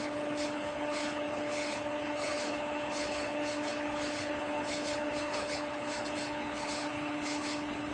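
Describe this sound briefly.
Hydraulic collar and cuff cutting machine's power-pack motor and pump running steadily, a constant hum over an even hiss.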